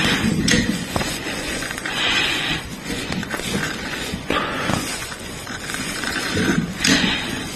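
Manual caulking gun being squeezed to push sealant out onto a wall panel: faint squishing and creaking, with two sharp clicks, one less than a second in and a louder one near the end.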